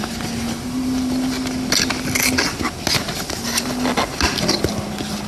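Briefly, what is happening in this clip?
Cardboard puzzle-cube box being handled and turned over: scattered light taps, clicks and paper rustles.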